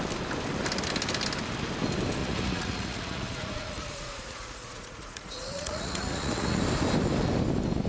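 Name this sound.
electric bike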